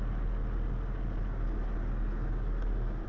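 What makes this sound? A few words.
tractor engine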